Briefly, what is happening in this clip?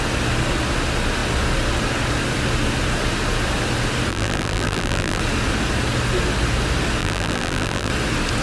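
Steady hiss with a faint low hum and no speech: the background noise of an open microphone on a recorded online call.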